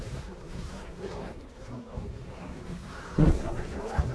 waiting room, Shugakuin Imperial Villa, Kyoto - people
Kyōto-fu, Japan, 1 November 2014, 14:46